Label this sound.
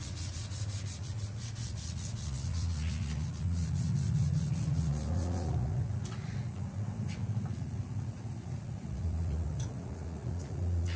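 wheel balancer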